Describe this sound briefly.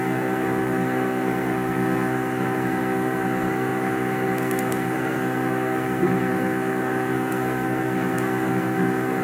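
Steady electrical mains hum with a few faint clicks scattered through it.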